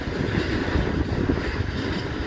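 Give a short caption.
Wind buffeting the microphone outdoors: an uneven low rumble over a steady hiss.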